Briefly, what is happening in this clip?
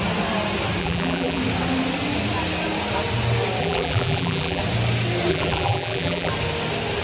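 Steady rushing of an artificial waterfall cascading down rockwork, over an ongoing murmur of many visitors' voices.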